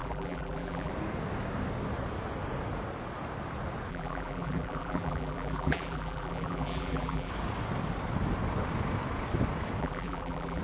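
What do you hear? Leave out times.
Busy city street traffic.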